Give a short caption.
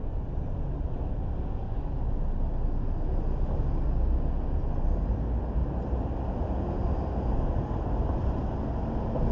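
A car being driven, with a steady low rumble of road and engine noise.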